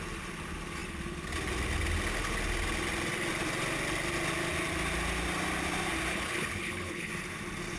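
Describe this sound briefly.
Rental kart's small engine running under throttle, heard from an onboard camera on the kart.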